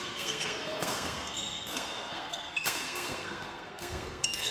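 Doubles badminton rally: rackets strike the shuttlecock about once a second. Between the hits, shoes squeak briefly and feet thud on the wooden sports-hall floor, echoing in the large hall.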